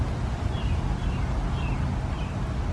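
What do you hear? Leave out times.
Steady low outdoor rumble.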